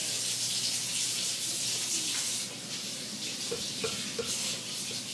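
Kitchen tap running into a sink, a steady hiss of water that eases off about two and a half seconds in.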